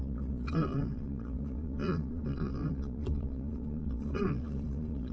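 Someone eating: small clicks of chewing and utensils with a few brief voice sounds, over a steady low hum.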